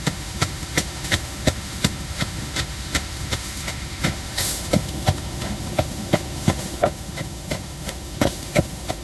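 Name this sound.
knocks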